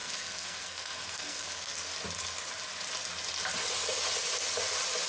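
Rice frying in a tomato sofrito in a pot, with a steady sizzle and a wooden spoon stirring and scraping through it. The sizzle gets louder about three seconds in, when the spoon works the rice.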